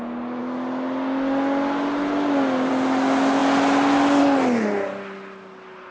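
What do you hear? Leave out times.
Gen 3 Ford Raptor's 3.5-litre twin-turbo EcoBoost V6, through its active-valve exhaust, accelerating past.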